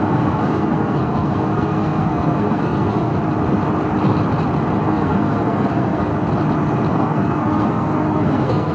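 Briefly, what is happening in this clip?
Can-Am Ryker Rally three-wheeler cruising at highway speed: a steady drone from its three-cylinder engine mixed with wind and road noise, unchanging throughout.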